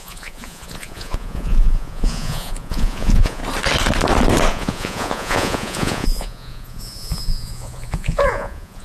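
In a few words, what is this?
dog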